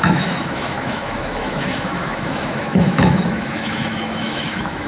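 A wooden spatula and a vessel clinking and knocking a few times against a stainless-steel kadai as roasted semolina (rava) is poured into the boiling saffron water, the loudest knocks about three seconds in, over a faint steady background.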